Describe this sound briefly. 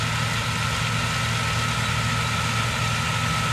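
John Deere combine harvester running under load while harvesting, a steady engine drone with a high whine over it, growing slowly louder.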